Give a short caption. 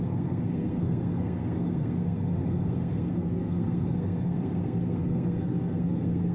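Steady cabin drone of a Delta Airbus A321-211 jet airliner, its CFM56 engines and airflow giving a constant low rumble with a steady hum.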